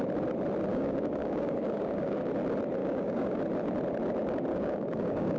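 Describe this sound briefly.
Loud, steady ride noise of a vehicle travelling along a gravel road: tyres on gravel mixed with wind on the microphone, unbroken throughout.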